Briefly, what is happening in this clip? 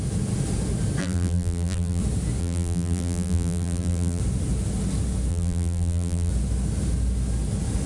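Airliner cabin noise in flight: a steady, loud low rumble of engines and airflow heard from a window seat, with a few brief clicks.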